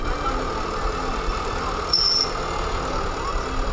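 An engine running steadily, with a short high squeak about halfway through.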